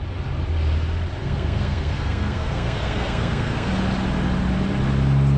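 Diesel engine of a classic Marcopolo coach pulling away and driving past close by: a low, steady drone whose pitch climbs a little from about three and a half seconds in and grows louder near the end.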